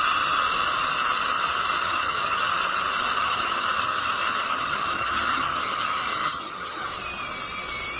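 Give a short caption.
Ultrasonic dental scaler running against the lower front teeth with its water spray, a steady high hiss, as it scales tartar off along the gum line.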